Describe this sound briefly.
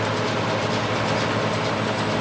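Diesel engines of County four-wheel-drive tractors and a forage harvester running steadily.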